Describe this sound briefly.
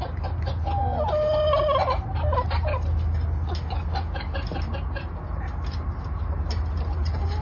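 Chickens clucking.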